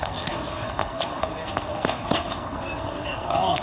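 Tennis ball struck by a racket and bouncing on a hard court, with light footsteps: a series of sharp knocks, the loudest about two and a quarter seconds in.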